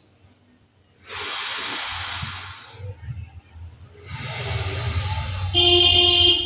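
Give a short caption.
Slow breaths drawn in and let out through one nostril at a time in alternate-nostril breathing (anulom vilom pranayama).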